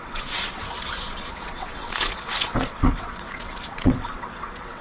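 Rustling and crinkling from handling Magic: The Gathering booster pack foil wrappers and cards: a spell of rustle, then several sharp crackles, a few of them with a soft knock.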